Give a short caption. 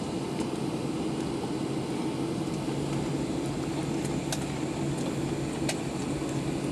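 Steady cabin noise of a Boeing 737-800 taxiing, heard from inside the cabin by the wing: its CFM56-7B engines run near idle thrust with an even drone and a low hum.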